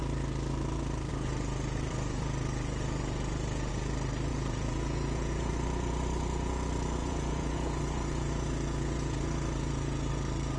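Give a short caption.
ATV (quad) engine running at a steady, unchanging pitch, with no revving up or down.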